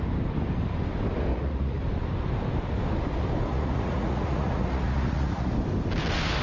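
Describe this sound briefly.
Steady low rumble of a car on the move, with wind buffeting the microphone.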